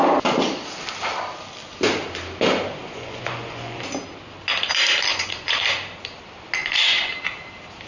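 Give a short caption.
Irregular knocks, clunks and metallic clinks of workshop handling: a heavy wooden block is moved and set into a bench vise, and an angle grinder and its discs are picked up and set down on a wooden workbench. Some of the strikes ring briefly.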